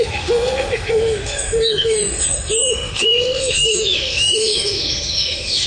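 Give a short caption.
Several small birds chirping and singing, with busy overlapping high trills and tweets.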